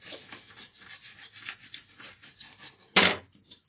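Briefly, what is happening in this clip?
Rapid back-and-forth rubbing and scraping on a laptop's CPU and aluminium heatsink plate as old thermal paste is wiped off.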